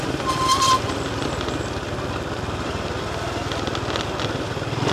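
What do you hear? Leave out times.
Small motorcycle engine running steadily at low road speed, an even low putter.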